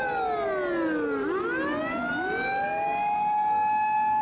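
Fire truck siren wailing: a held high tone slides down over about a second and a half, then sweeps back up and holds, with a second overlapping copy of the slide just behind it.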